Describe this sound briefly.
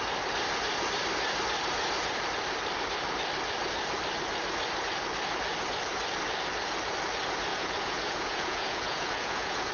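Steady, unbroken noise of standing locomotives: an idling diesel locomotive engine close by, mixed with the hiss of a steam locomotive at rest.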